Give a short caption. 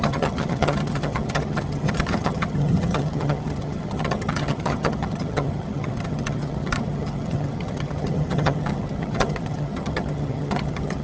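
Heavy rain falling steadily, with many sharp individual drop hits.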